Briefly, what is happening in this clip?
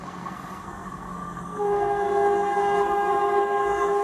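WAP-4 electric locomotive's horn sounding long, steady blasts as the express approaches at speed over the running noise of the train.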